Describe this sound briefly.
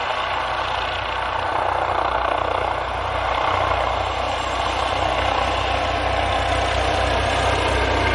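Eurocopter EC155 (Airbus H155) helicopter's twin turboshaft engines and main rotor running at flight power in a hover and climb-out. It is a steady turbine whine over a low rotor beat, growing louder as it comes close.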